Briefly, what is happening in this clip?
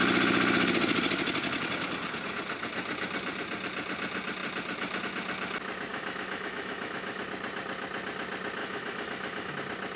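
Diesel engine of a DAF heavy-haulage truck idling steadily.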